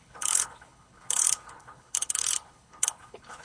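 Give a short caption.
Hand socket ratchet clicking in several short bursts as a stubborn, sticking exhaust nut is backed off a stroke at a time, worked carefully so as not to snap the bolt.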